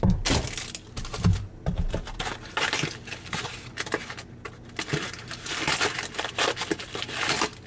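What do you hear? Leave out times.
Card packaging being handled: wrappers and cardboard crinkling and tearing in an irregular run of crackles as hobby boxes and card packs are opened, with a few heavier knocks.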